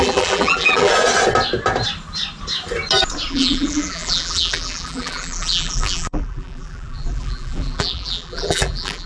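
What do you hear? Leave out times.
Serving spoon scooping cooked rice from a pot onto a metal tray.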